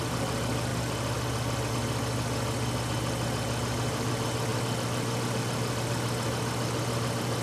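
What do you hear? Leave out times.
2005 Volvo V50's 2.4-litre non-turbo inline five-cylinder engine catches and runs at a fast idle.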